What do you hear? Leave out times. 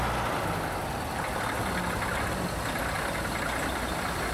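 Tractor diesel engines running as tractors drive past on a dirt track.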